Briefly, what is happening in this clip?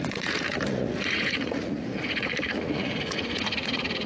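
Rustling and scraping handling noise from the angler's sweatshirt and gear rubbing near the microphone, in several short spells, with a few light clicks.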